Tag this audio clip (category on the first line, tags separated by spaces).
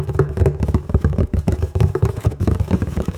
Sound effects > Objects / House appliances
cleaning lid bucket liquid scoop foley tip slam debris hollow shake knock spill water pour metal fill pail clang container garden carry kitchen object tool handle household plastic drop clatter